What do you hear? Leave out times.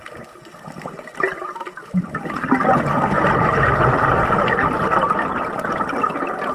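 Scuba diver's regulator underwater.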